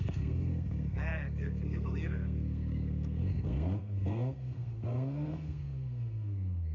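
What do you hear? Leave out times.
1993 Mazda RX-7's twin-turbo rotary engine idling.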